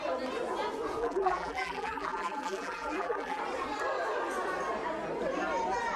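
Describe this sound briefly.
Many children talking and shouting at once while they play, a loud, unbroken babble of overlapping voices.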